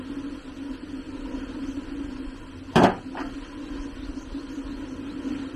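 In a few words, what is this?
knocking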